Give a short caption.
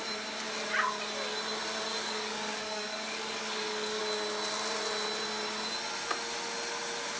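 Bissell bagless upright vacuum running on carpet: a steady motor whine over the rush of suction.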